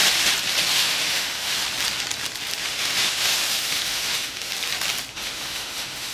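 Thin plastic shower cap crinkling and rustling close to the microphone as it is pulled on and adjusted over the hair. It is loudest in the first couple of seconds, then eases.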